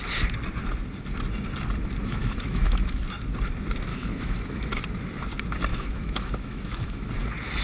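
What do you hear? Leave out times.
Wind buffeting the microphone of a camera worn by a rider, with muffled hoofbeats as the horse moves across turf.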